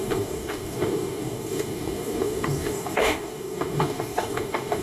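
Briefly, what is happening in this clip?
Batter being mixed by hand in a glass bowl: a string of light irregular clicks and taps as the fingers stir against the glass.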